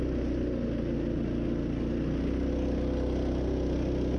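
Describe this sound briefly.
Mini bike engine running, first with a fast, even pulse.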